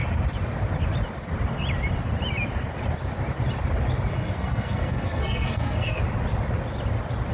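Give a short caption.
Outdoor ambience: wind rumbling on the microphone, with small birds chirping now and then.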